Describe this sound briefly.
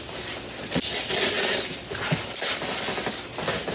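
Fingers picking and scratching at the sealed top of a cardboard shipping box to get it open: soft rustling broken by a few short, sharp scratchy tears.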